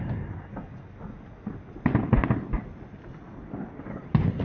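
Aerial fireworks shells bursting overhead: a bang at the start, a quick run of several bangs about two seconds in, and another bang near the end.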